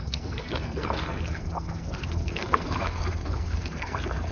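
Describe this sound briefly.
Kayak paddle strokes: the blades dip and splash in the water again and again.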